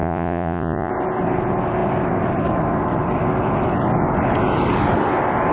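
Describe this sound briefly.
Large bulk cargo ship passing close by, a steady engine drone with a faint hum in it, growing slowly louder.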